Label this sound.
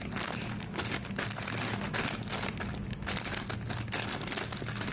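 plastic bag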